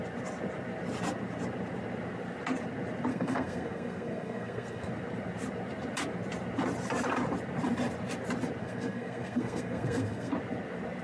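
Scattered light knocks and clicks as a wooden board and a drill are handled on top of a drum, with a short cluster of knocks about seven seconds in. A faint low hum runs underneath.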